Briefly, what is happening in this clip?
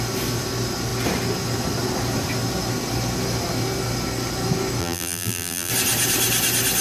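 1991 Mazak Super Quick Turn 15MS CNC lathe running with a steady machine hum.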